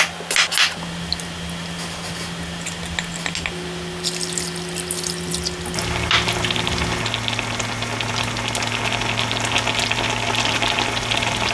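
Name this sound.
knife chopping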